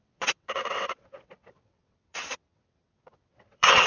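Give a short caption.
Metal scraping and rubbing as a screwdriver works on the body of a TMX Supremo 150 motorcycle carburetor being cleaned.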